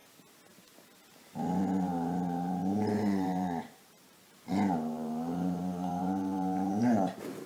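Dog making long, low, drawn-out growling moans, three in a row, each wavering in pitch; the first comes about one and a half seconds in and the last, louder one starts near the end.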